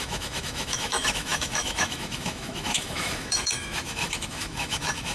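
Cold chisel scraping leftover old gasket off the mounting flange of a Ford 300 straight-six water pump, in quick repeated strokes of steel on metal, with a few sharper scrapes near the middle.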